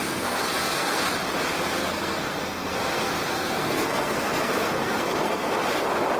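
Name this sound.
wind and waves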